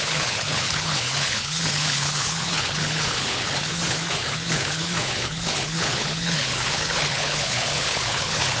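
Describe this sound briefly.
Makita 18V×2 brushless battery powerhead with a straight-shaft line trimmer attachment running at speed, its spinning line whipping through tall, dense grass.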